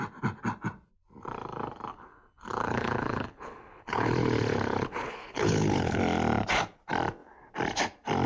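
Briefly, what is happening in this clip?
Gorilla grunts and growls: a run of short grunts that builds into longer, deep, rough growls.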